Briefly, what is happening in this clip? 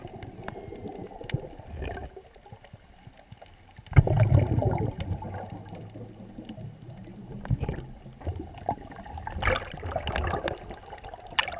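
Muffled underwater water noise picked up through a camera housing below the surface: irregular swishing and gurgling as the swimmer moves.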